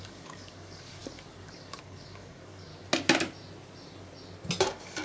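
A spoon stirring rice in a stainless-steel pot of boiling water and knocking against the pot, a double knock about three seconds in and two more near the end, over a faint low hum.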